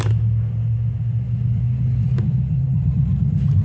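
Subwoofer driven by a SOCL 504 power amplifier through an NE5532 low-pass subwoofer filter, playing loud deep bass that shifts slightly in pitch; only the low end comes through, with a few faint clicks over it.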